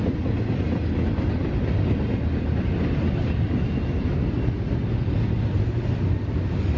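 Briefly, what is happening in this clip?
Double-stack intermodal container well cars rolling past at a steady speed: a continuous low rumble of steel wheels on the rails that holds even throughout.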